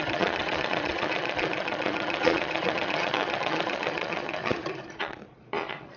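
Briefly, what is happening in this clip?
Sahara straight-stitch sewing machine running and stitching through cloth with a rapid, even clatter, a test seam to check the newly fitted bobbin.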